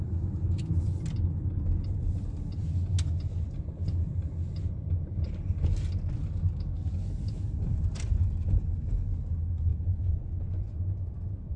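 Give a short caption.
Steady low rumble of a car driving, heard inside the cabin: engine and road noise, with a few faint ticks.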